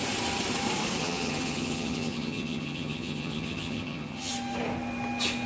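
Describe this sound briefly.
Industrial toilet paper rewinding and cutting machine running: a steady machine noise.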